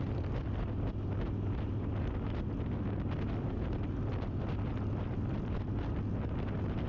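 Wind buffeting the microphone on a moving Harley-Davidson Fat Boy motorcycle, over the steady low running of its V-twin engine at cruising speed.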